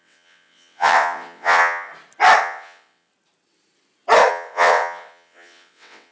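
Wheaten Terrier barking anxiously: three loud barks about a second in, then two more after a short pause, trailing off into a couple of softer barks.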